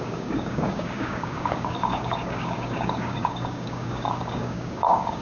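English bulldog puppy playing with its toys: light scuffling and soft taps over a faint steady hum, then two short, sharp yips near the end.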